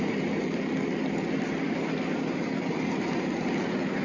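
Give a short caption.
O-gauge model freight cars rolling past on three-rail track: a steady, even rumble of metal wheels on the rails.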